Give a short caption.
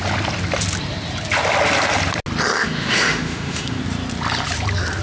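Wet cast net rustling and scuffing as it is handled on grassy ground.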